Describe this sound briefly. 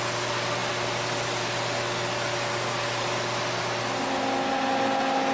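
Radyne induction heating system running under power: a steady hiss with a hum of several steady tones.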